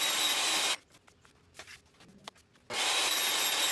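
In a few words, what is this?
table saw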